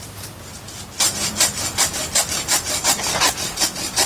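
Hand saw cutting through a dead tree limb in quick, regular back-and-forth strokes, starting about a second in, as the cut opens up.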